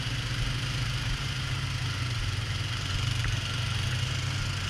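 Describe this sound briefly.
Polaris Sportsman ATV engine running steadily at trail speed as the quad is ridden along a wet trail and through a creek crossing.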